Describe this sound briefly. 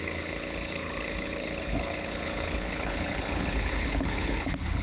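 Kart engine under way.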